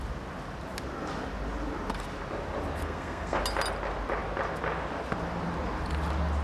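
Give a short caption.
Kitchen background noise.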